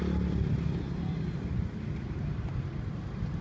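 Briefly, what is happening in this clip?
Street traffic: a steady low engine rumble.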